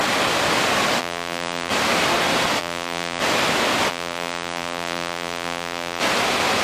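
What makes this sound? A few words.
waterfall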